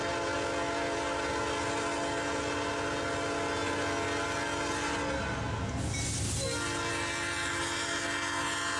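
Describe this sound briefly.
Diesel freight locomotive horn sounding a multi-note chord in three blasts.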